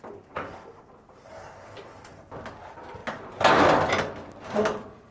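Sheet-metal dryer drum and chassis assembly being lowered into its cabinet: a few light clicks and scrapes, then a loud clunk about three and a half seconds in as it sets down, and a smaller knock near the end.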